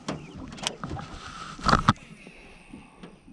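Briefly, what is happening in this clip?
Irregular knocks and thumps in a small fishing boat while a baitcasting rod is worked at the side.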